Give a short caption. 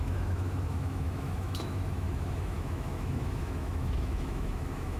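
Inside a moving double-decker bus: steady low engine and road rumble, with a few faint clicks along the way.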